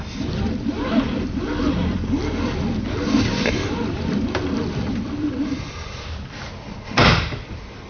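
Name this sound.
wire stripper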